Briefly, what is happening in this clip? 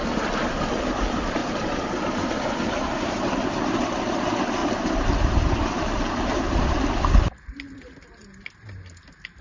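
Small cascade rushing into a river pool, with wind rumbling on the microphone.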